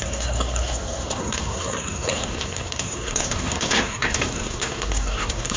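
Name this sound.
pouring water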